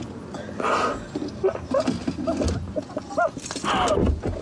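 A woman's short, high squeaky vocal sounds and breathy giggles, without words, ending on a sharp click.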